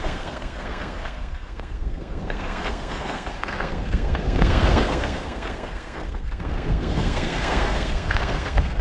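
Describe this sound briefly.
Wind buffeting a moving camera's microphone during a downhill ski run, a steady low rumble, with repeated swells of skis scraping and hissing over the snow through the turns.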